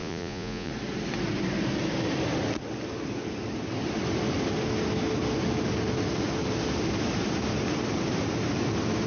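Steady rushing noise with a faint steady hum underneath, broken by a sudden cut about two and a half seconds in.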